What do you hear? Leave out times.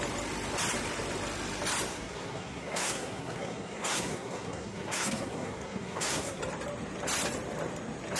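Automatic cold heading machine for making screws and bolts running at speed: a steady mechanical clatter and hum.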